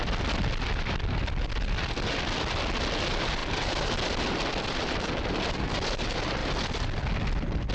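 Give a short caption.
Heavy wind buffeting the microphone of a moving vehicle, a loud steady rush with low rumbling, over the vehicle's running and road noise.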